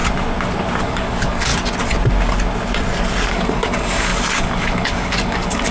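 Hands unpacking a two-pack of 9-volt batteries off camera: scattered clicks, taps and short crinkling rustles of the packaging, with a soft knock about two seconds in. A faint low steady hum lies underneath.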